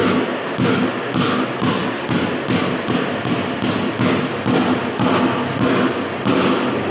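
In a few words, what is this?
basketball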